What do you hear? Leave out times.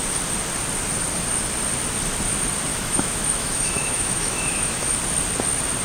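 Rainforest insects keeping up a steady high-pitched drone over a constant hiss.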